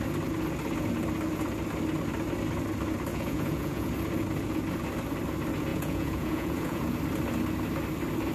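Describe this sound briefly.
Worn old metal lathe running steadily under power, its tired gearbox and spindle bearings making a constant rumble, while a high-speed-steel vertical shear tool takes a light finishing cut on hot-rolled steel bar.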